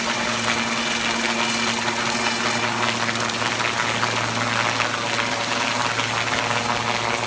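Helicopter hovering low overhead: a loud, steady rotor and turbine noise with a low drone underneath.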